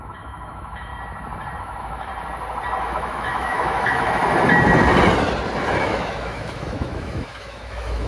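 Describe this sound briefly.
A train approaching and passing through the station.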